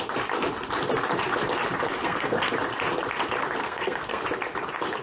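Audience applauding: many people clapping densely, easing off near the end.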